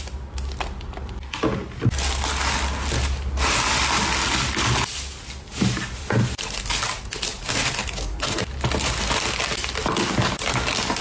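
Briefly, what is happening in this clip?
Shredded paper filler and tissue paper being crinkled and rustled by hands while packing a cardboard mailer box.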